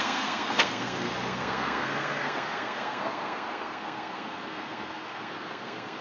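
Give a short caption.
A police patrol car, a Dodge Charger, driving past on a paved road.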